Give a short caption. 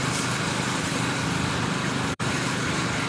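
Steady drone of a running engine, with a low even hum under a broad hiss.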